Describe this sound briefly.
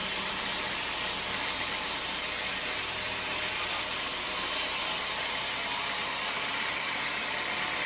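Band sawmill running steadily, its blade sawing teak slabs into boards.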